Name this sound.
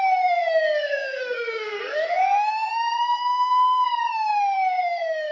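siren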